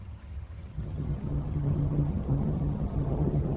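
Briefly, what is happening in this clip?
Thunder from an approaching thunderstorm.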